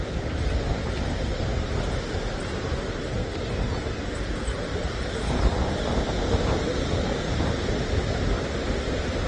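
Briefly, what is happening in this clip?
Open-air beach ambience: a steady rush of wind and surf.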